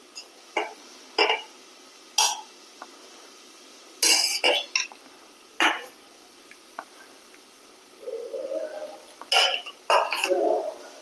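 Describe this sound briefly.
Stainless steel pot, lid and serving spoon clinking and scraping as cooked rice is scooped out and served. There are about a dozen separate clinks.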